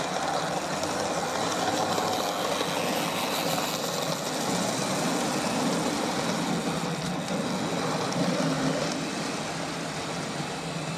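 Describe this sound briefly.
Model railway train running on the layout: the locomotive's small electric motor humming and its wheels rattling over the track.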